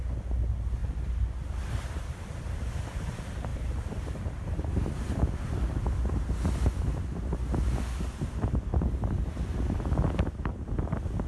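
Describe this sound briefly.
Wind buffeting the microphone in irregular gusts on the open deck of a car ferry under way, over the rush of sea water along the hull and a steady low rumble from the ship.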